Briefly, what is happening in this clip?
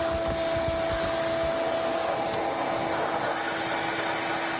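Shop vac running steadily with a constant hum, its hose sucking drilling shavings out of a freshly drilled hole in a diesel engine's intake manifold.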